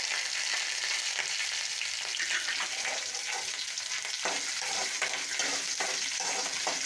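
Chopped green chillies and chana dal sizzling in hot coconut oil in a metal kadai, stirred with a metal ladle. The ladle scrapes the pan in short strokes that come more often in the second half.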